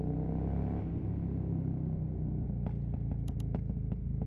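Motorcycle engine running steadily while being ridden. Several sharp clicks come about three seconds in.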